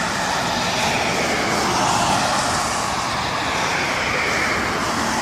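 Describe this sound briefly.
Road traffic going by: a steady background of vehicle noise.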